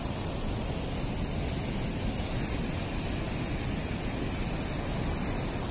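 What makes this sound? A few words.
floodwater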